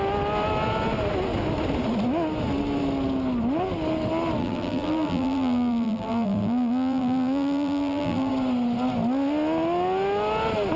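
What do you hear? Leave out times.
Formula SAE race car engine at lap speed, heard from the cockpit. Its pitch climbs and falls repeatedly with the throttle through straights and corners, with several sudden dips.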